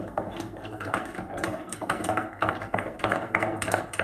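A spoon stirring yeast, sugar and salt into lukewarm water in a small glass, clinking against the glass in quick, irregular clicks as the yeast is dissolved.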